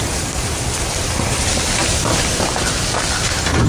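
Footsteps crunching on dry pine needles and dirt while the heavy steel-and-plywood truck rack is carried, with scattered light knocks and one heavy thump near the end.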